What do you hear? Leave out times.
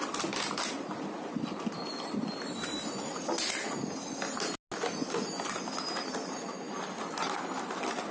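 Hands handling a clear plastic blister pack and small cardboard box: irregular crinkling, clicking and tapping of plastic on the desk.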